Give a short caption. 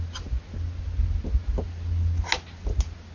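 Kitchen knife cutting vegetables on a wooden cutting board.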